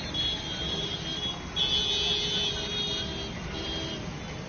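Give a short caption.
Busy street traffic: auto-rickshaw, scooter and motorcycle engines running amid crowd chatter.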